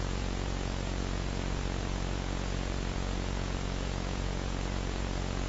VHS VCR hum C
VHS Hum made in audacity when playing around with frequencies
tape, vcr, 80s, vhs